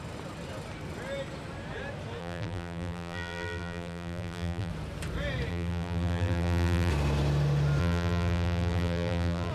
Liverpool Street station, Bishopsgate, City of London, Greater London, Vereinigtes Königreich - Liverpool Street station, London - Street vendors distributing the 'Free Standard'
Liverpool Street station, London - Street vendors distributing the 'Free Standard'. Street cries, traffic, chatter, steps, passers-by, ambulance.
[Hi-MD-recorder Sony MZ-NH900, Beyerdynamic MCE 82]
14 February, 17:09